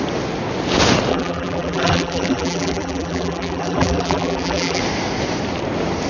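Wind blowing over the microphone with the wash of the sea on the shore, and two short, louder rushes about one and two seconds in.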